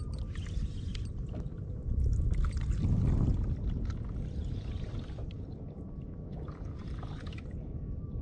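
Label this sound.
water lapping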